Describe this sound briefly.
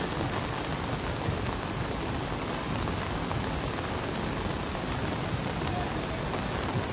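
Heavy rain pouring steadily onto a wet road, a dense unbroken hiss with a deep rumble underneath.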